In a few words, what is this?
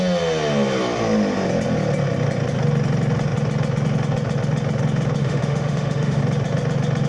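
motorcycle engine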